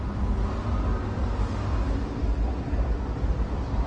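Steady low rumble of background noise in a large indoor exhibition hall.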